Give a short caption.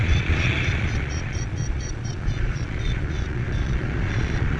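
Paraglider variometer beeping in a run of rapid short high-pitched beeps, the climb tone that signals rising air, over steady wind noise.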